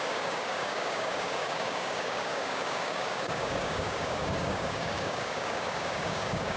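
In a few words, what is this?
rain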